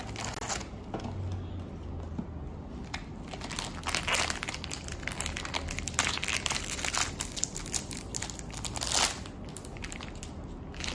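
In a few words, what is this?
food wrapper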